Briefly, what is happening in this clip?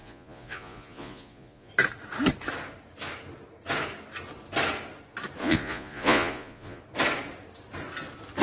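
A long-handled digging tool striking hard, stony soil at the bottom of a pit.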